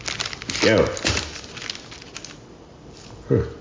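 Foil trading-card pack wrappers crinkling as a stack of sealed packs is handled and fanned out, mostly in the first half; it turns quieter after about two and a half seconds.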